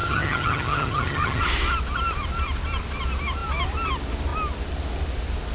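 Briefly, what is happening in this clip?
A flock of waterfowl calling.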